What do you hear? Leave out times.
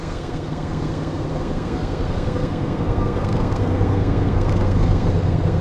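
Straight-piped 6.7L Cummins inline-six turbo diesel of a Ram 3500, through a 5-inch side-exit exhaust, heard from inside the cab while driving. Its variable-geometry turbo is tuned for the older 5.9-style Cummins sound.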